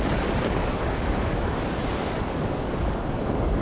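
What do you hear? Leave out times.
Heavy rain fading in.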